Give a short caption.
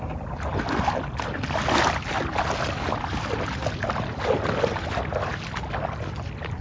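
Bare feet squelching and splashing through soft mud and shallow water.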